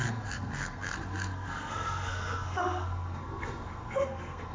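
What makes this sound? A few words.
dog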